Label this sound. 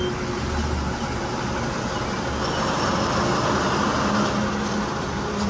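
truck engine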